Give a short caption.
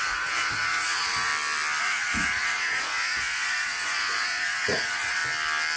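Electric hair clippers buzzing steadily as they cut short hair for a buzz cut, with a few soft knocks scattered through.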